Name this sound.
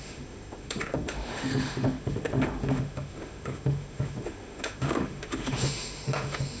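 plastic parts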